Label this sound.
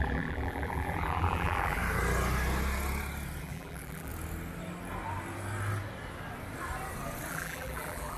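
vehicle engine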